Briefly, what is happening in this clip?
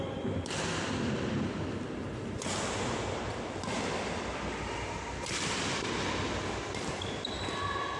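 Badminton rally in a reverberant sports hall.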